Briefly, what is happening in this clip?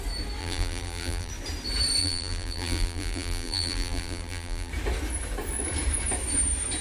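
Container freight train's wagons rolling past.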